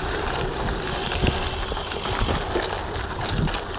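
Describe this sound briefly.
Wind buffeting the action camera's microphone as a Giant TCX gravel bike on 38 mm WTB Riddler tyres is ridden over a dirt trail, with tyre noise and frequent short clicks and rattles from the bike on rough ground.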